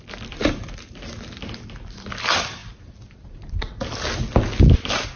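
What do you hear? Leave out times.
Hands kneading, stretching and pressing a thick slime mixed with small foam beads, giving irregular crackles, pops and squishes.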